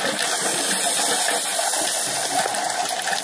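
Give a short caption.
Underwater sound picked up by a diver's camera: a steady rush and hiss of sea water with a few scattered sharp clicks.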